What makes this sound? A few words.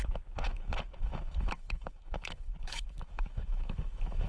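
camera mount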